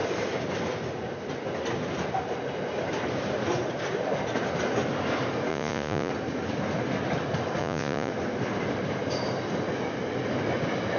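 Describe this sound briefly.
Freight train of double-stacked container well wagons rolling past, a steady rumble with clickety-clack of wheels over the rail joints. There are occasional brief clanks and wheel squeals.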